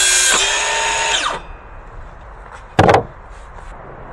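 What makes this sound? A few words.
drill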